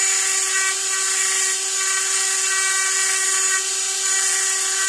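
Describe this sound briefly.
Handheld pen-style rotary tool running steadily at a high, constant pitch as its fine bit engraves letters into a thin wooden bookmark, with a hiss from the bit cutting the wood.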